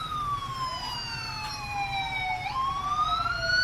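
Police siren wailing, two overlapping wails slowly sliding down and back up in pitch.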